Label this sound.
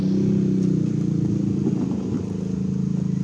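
truck engine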